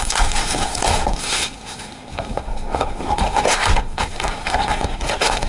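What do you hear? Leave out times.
Plastic wrapping and foil trading-card packs crinkling and tearing as a card box is opened and its packs pulled out.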